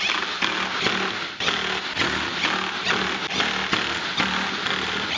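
Cordless impact driver hammering beadlock ring bolts down in a string of short bursts, one bolt after another, snugging them evenly in the tightening pattern before final torquing.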